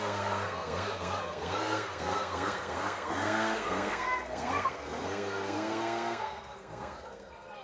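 Handheld leaf blower running steadily, blasting air through the branches of a dusty artificial Christmas tree, cutting off about six seconds in. Voices rise and fall over it.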